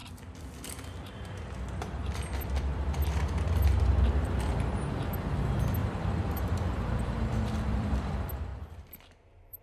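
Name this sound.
whoosh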